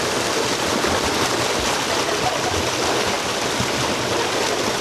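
Canyon stream water rushing steadily.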